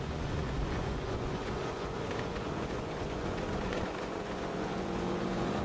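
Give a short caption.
Lotus Elise S1's Rover K-series four-cylinder engine heard from inside the open-bodied cabin at track speed, under a steady wash of wind and road noise.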